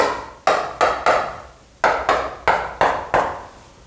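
Chalk tapping against a blackboard as short line marks are written, about ten sharp taps in two quick runs with a brief pause between them.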